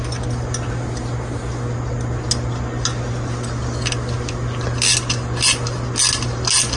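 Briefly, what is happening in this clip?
Small metal parts and hand tools clicking and clinking while the 3D printer's bed carriage is taken apart: a few scattered sharp clicks, a quieter stretch.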